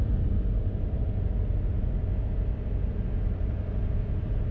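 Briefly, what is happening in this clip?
Steady low rumble of a pickup truck on the road, heard from inside the cab.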